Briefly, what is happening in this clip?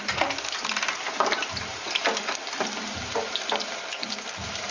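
Battered julienned carrot and vegetable tempura deep-frying in a saucepan of hot oil: a steady sizzle with many small pops and crackles.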